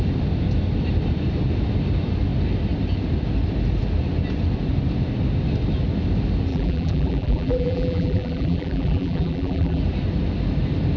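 Steady jet engine and airflow noise inside an Airbus A320 passenger cabin at a window seat, with a brief single tone about eight seconds in.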